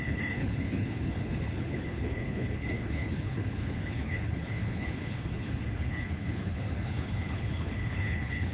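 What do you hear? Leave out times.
Double-stack container cars of a BNSF intermodal freight train rolling past: a steady rumble of steel wheels on rail, with a thin high squeal running through it.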